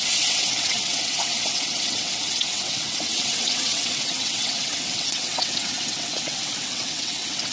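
Fish pieces frying in a wok of hot oil: a steady sizzle with scattered small pops, cutting off suddenly near the end.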